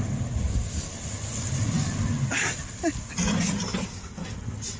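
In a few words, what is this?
garbage truck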